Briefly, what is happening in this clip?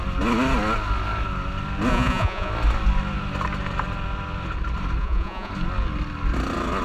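Off-road vehicle engine running under way, revving up hard a few times and holding a steadier, slowly falling note in between, with wind rumbling on the microphone.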